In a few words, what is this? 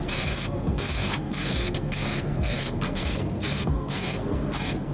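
spray can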